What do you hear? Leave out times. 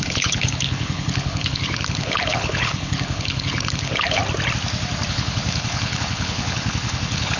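Water trickling and splashing as hands rub and rinse food in a clay bowl under a running spout, with scattered drips and small splashes, over a low steady hum.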